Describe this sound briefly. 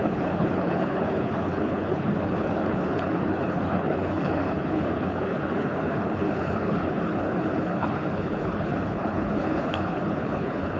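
Steady low drone of passing boats' diesel engines, with a wash of wind and water noise over it.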